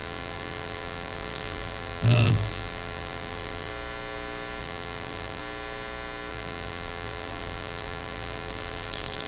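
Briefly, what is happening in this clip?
Steady electrical mains hum with many evenly spaced overtones, from the church sound system's amplifiers and speakers.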